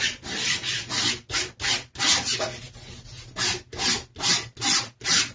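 Flat paintbrush loaded with thick acrylic paint dragged across paper in a run of short brushing strokes, about two a second, with a brief pause midway.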